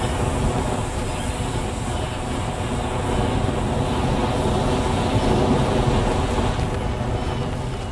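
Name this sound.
battery fire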